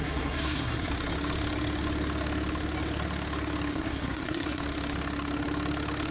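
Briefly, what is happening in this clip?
Allis-Chalmers Model A tractor's four-cylinder engine running steadily under load as it pulls a weight-transfer sled slowly down the track, its note even throughout.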